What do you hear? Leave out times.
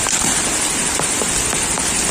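Steady rain hiss with scattered sharp ticks and pats.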